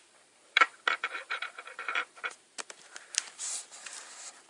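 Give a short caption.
Rustling, crinkling and scraping of a clear plastic tub and tinsel being handled, in irregular spells with sharp clicks and knocks.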